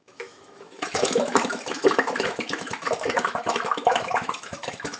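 Water sloshing and splashing in a filled sink as a plastic humidifier tank is swished around and lifted out of its bleach-water soak. The sound is quiet at first and gets busier about a second in.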